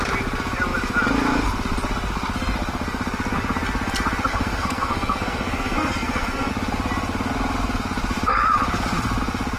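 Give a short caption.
Dirt bike's single-cylinder four-stroke engine running steadily at low throttle on a slow trail ride.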